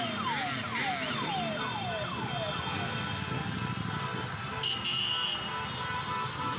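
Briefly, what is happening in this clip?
Siren sounds over passing traffic.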